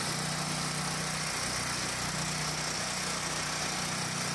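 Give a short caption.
Small engine running steadily at a constant speed, driving a hydraulic reverse-flow well drill, with muddy water and cuttings gushing and splashing out of the drill's discharge.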